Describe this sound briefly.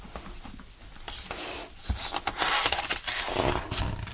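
Fingers tapping and sliding on the glossy pages of a hardcover picture book with light, scattered clicks.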